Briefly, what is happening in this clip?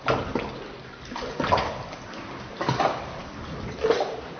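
Water splashing and sloshing.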